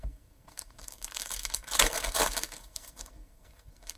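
Foil wrapper of a Panini Select football card pack crinkling and tearing as it is opened by hand, starting about a second in, loudest around the middle and dying away near the end.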